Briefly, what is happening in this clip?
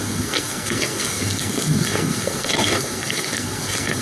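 A spoon stirring dry kibble in a plastic pet bowl.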